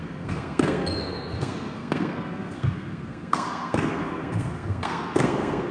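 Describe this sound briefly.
A squash ball being hit again and again in solo practice.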